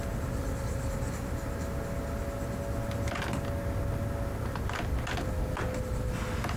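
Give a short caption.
Computer keyboard keys and mouse buttons clicking: a few scattered single clicks.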